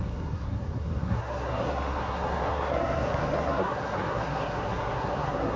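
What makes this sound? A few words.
road traffic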